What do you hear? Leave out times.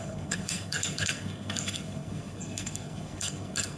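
A metal spoon scraping and knocking against a plastic blender jar and its blade assembly, clearing out sticky ground-pork paste. It makes irregular clicks and scrapes, with a few louder knocks.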